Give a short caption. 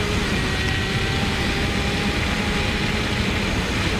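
BMW S1000RR inline-four sport bike engine accelerating hard through the gears.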